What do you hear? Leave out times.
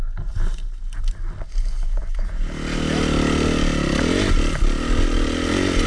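Suzuki RM-Z250 single-cylinder four-stroke dirt bike engine heard from on the bike.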